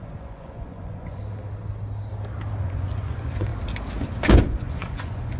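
Handling and movement noise around a Ford F-150 pickup's cab, with light clicks and a single loud door thud about four and a half seconds in, over a low steady hum.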